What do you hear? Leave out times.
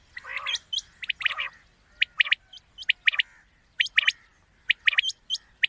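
Common quail calling: quick runs of short, sharp, high calls repeating throughout. A recording of the kind played as a lure to draw quail in for hunting.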